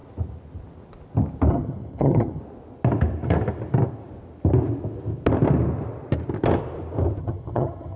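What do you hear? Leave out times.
Irregular knocks and thunks of hand tools being handled on a floor, among them a spirit level being picked up and moved.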